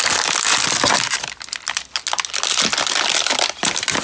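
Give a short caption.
Cardboard parcel being unpacked by hand: packing tape torn off, flaps opened, and plastic bubble-wrap bags crinkling and rustling, with scattered sharp clicks.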